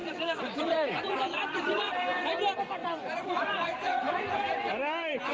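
Many voices talking at once close by: loud, continuous crowd chatter.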